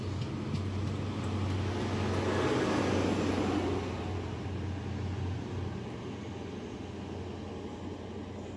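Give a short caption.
Class 43 High Speed Train moving past the platform.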